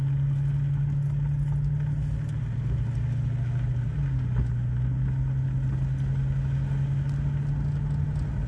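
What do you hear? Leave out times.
Inside-the-cab sound of a 2001 Jeep Cherokee's 4.0 straight-six and freshly installed AW4 automatic on a test drive. The engine note rises as it pulls away.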